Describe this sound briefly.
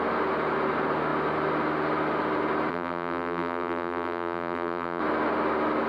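Cessna 152's four-cylinder Lycoming engine and propeller droning steadily inside the cockpit: a few steady low tones over an even rushing noise, with no change in power.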